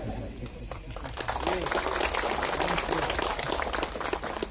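A crowd clapping hands in applause, starting about a second in and easing off near the end, with a few voices talking before it.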